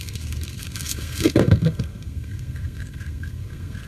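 Gloved hands handling a dismantled spinning reel and an oil bottle: thin plastic gloves rustling, with a short cluster of knocks and clatter about one and a half seconds in, over a low steady hum.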